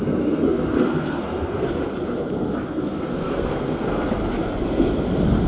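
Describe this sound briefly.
Surf washing against rocks with wind buffeting the microphone.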